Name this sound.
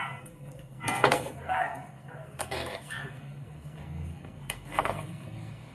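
dog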